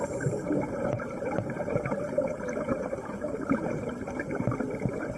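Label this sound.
water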